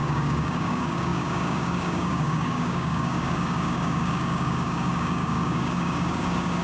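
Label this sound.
excavator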